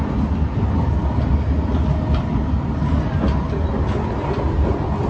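Kawasaki C151 metro train running along the track, heard inside the passenger car as a steady low rumble, with a few light clicks.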